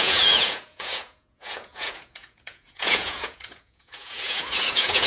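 Bosch cordless drill boring out the tapered tie-rod hole in a cast Dana 60 steering knuckle with a twist bit, in two long runs with short bursts between. A wavering high squeal rides on the grinding as the bit bites into the steel.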